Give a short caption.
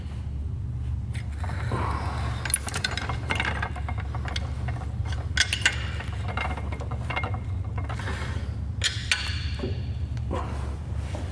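Open-end spanner clinking against the hex nuts and threaded rods of a bolt puller as the nuts are turned: sharp metal clicks and clinks at uneven intervals.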